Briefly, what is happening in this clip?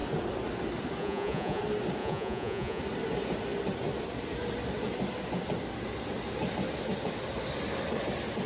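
E231 series 500 electric commuter train pulling out of a station, with its motor whine rising in pitch as it gathers speed.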